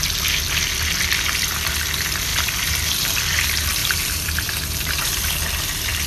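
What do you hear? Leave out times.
Whole tilapia deep-frying in hot oil in a pan.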